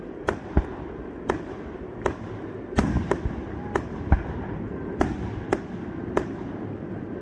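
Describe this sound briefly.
Aerial fireworks going off.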